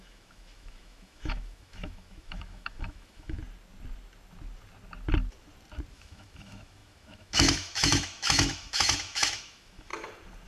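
Shuffling steps and gear knocks on gritty concrete, then five loud sharp mechanical clacks about half a second apart from an airsoft electric gun firing single shots.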